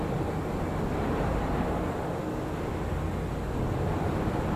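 General Motors factory floor at medium activity: a steady rumble of machinery and general working noise.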